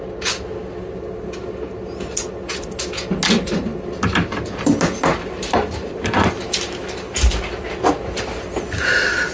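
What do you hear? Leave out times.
Small metal lock cylinder and picking tools being handled and set down on a desk mat and a wooden pinning tray.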